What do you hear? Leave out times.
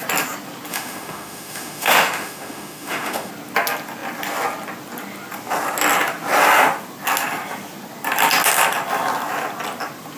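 Small shiny ball ornaments being picked up, rattled together and set down on a tabletop.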